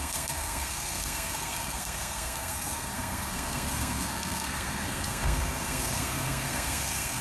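Steady rushing hum of a running Kosei commercial gas grill's burners, with a dull thump about five seconds in.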